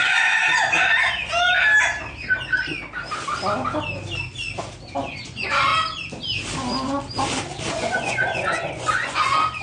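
A rooster crowing loudly for about the first two seconds, followed by chickens clucking and calling in short, repeated notes.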